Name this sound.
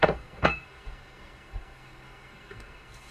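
faucet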